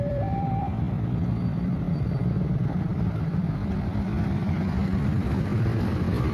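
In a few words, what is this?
road traffic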